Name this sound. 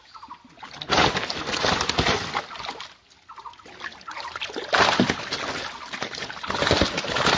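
water splashing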